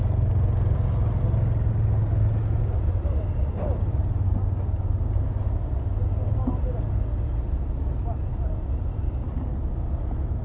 berlin, sonnenallee: aufgegebenes fimengelände - A100 - bauabschnitt 16 / federal motorway 100 - construction section 16: earthworks
different excavators, bulldozers and trucks during earthwork operations on the area of the former logistics company
april 16, 2015